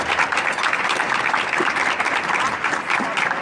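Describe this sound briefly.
Small audience applauding at the close of a speech.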